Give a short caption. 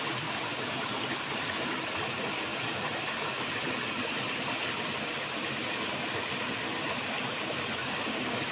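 Steady rushing of flowing water.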